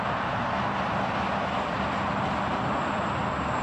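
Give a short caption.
Steady highway traffic: semi trucks and cars passing, with diesel engines humming under the rush of tyres.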